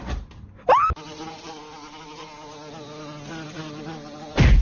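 Small toy quadcopter drone hovering with a steady, slightly wavering buzz. A short loud rising squeal comes about a second in, just before the buzz starts, and a loud burst of noise breaks in near the end.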